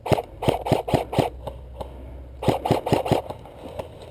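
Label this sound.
airsoft gun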